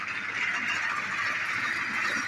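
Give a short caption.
Battery-powered toy train's small electric motor whirring, with its wheels and coaches rattling on plastic track, a little louder as it runs towards the microphone.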